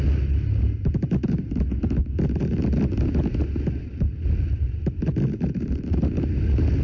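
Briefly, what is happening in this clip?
Fireworks going off in a dense, continuous barrage: rapid overlapping bangs and crackles over a deep rumble, loud throughout.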